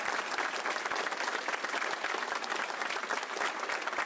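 Congregation applauding: dense, steady clapping from many hands that starts just before this moment and holds throughout.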